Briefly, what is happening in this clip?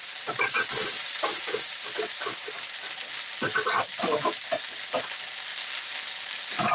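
Chicken stir-fry sizzling faintly in a frying pan, with scattered clatters and knocks of cookware being handled.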